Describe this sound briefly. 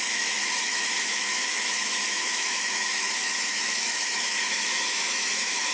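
Sawmill vertical band saw running and cutting mango wood planks: a loud, unchanging high hiss with a constant whine.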